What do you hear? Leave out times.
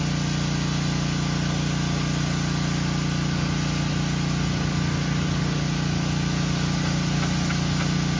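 A motor-driven machine running loudly and steadily at one constant pitch.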